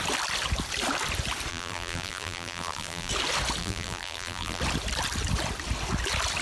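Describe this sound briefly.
Choppy lake water lapping and splashing against the shore, with wind buffeting the microphone.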